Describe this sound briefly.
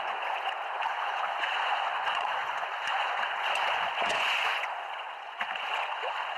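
Choppy sea water splashing and gurgling against the bow of a fishing kayak as it moves through the waves. The rushing is steady.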